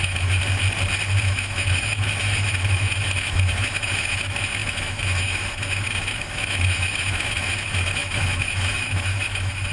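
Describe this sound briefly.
Steady road and wind noise of a car driving along a highway, with a low hum running underneath.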